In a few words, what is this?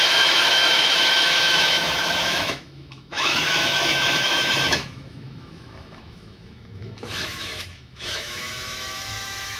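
electric motor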